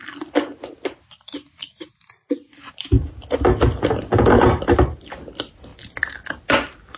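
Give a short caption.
Dry chalk coated with wet clay paste being bitten and chewed close to the microphone: a run of loud, sharp crunches, with two short pauses.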